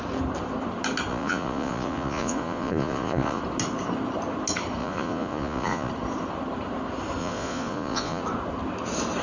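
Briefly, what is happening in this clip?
Plastic chopsticks clicking and scraping on a ceramic plate as noodles are picked up and eaten, in many short irregular clicks over a faint steady hum.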